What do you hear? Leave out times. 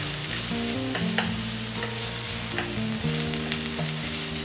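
Julienned ginger sizzling as it fries in hot cooking oil in a pot, stirred with a utensil that clicks against the pot now and then.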